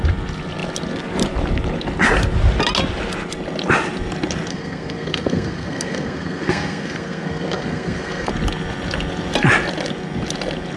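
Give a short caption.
Small waves lapping against a plastic kayak hull under a faint steady hum, with scattered sharp knocks and creaks.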